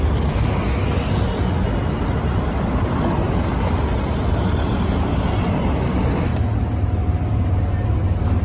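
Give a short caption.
City street traffic.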